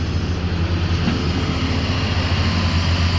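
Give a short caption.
Hitachi 270LC hydraulic excavator's diesel engine running steadily, a deep, even hum with a fast pulse.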